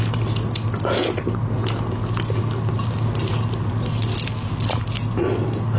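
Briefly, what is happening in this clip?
Close-miked eating of large red prawns: irregular crackling and crunching as the shells are broken and peeled and the meat is bitten and chewed, in clusters with short pauses between. A steady low hum runs underneath.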